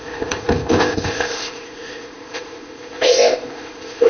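Knocks, clicks and rustling of a handheld camera being moved and set down in the first second and a half, then a short, loud vocal sound from a person about three seconds in.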